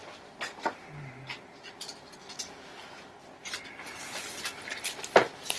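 A large hardcover book being handled and its pages turned: scattered light clicks and taps, a paper rustle between about four and five seconds in, and one louder knock about five and a half seconds in.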